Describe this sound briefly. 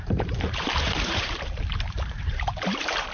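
Water splashing and churning in irregular bursts as a hooked redfish thrashes in the shallows beside a kayak.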